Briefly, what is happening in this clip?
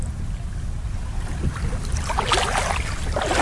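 Small lake waves lapping against a cobble shoreline, with a low wind rumble on the microphone.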